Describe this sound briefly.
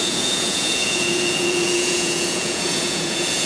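Freight cars of a passing train rolling on steel rails: a steady rumble of wheels and cars, with high-pitched wheel squeal that shifts in pitch and comes and goes.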